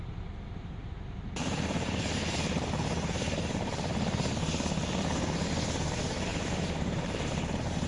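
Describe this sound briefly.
Military helicopters running; in the loudest stretch a tandem-rotor CH-47 Chinook hovers low, its rotors and turbines going steadily.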